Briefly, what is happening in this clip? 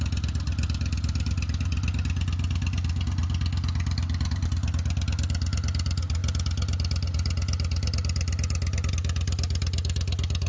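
2013 Victory Cross Country's 106-cubic-inch V-twin idling steadily through an aftermarket Graffeo exhaust, with a deep, even note and no revving.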